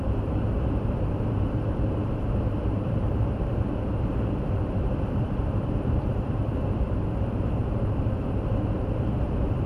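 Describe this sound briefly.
Steady road and engine noise inside a car cruising at highway speed: an even low drone of tyres and drivetrain that stays the same throughout.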